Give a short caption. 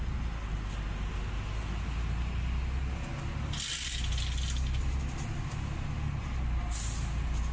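Steady engine and road rumble inside a moving bus.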